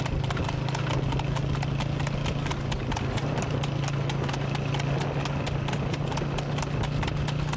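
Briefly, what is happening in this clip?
A harnessed cart horse's hooves clip-clopping fast and evenly on an asphalt road as it trots, over a steady low hum.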